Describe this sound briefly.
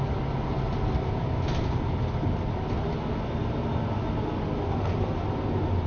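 Mercedes-Benz Citaro 2 LE city bus with a Daimler OM 936 h six-cylinder diesel, heard from inside as it pulls away and accelerates.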